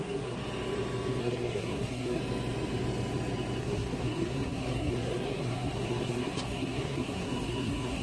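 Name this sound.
furnace inducer motor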